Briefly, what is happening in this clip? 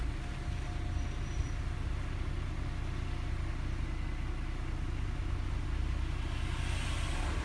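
MAN 14.240 bus's six-cylinder diesel engine running under way, heard from inside the passenger saloon as a steady low rumble.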